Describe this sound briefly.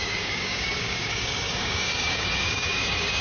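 Aircraft engine running at high power during a takeoff run.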